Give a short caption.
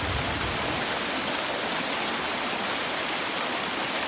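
Rainwater flood runoff rushing over the hillside in the rain: a steady, unbroken rush of water.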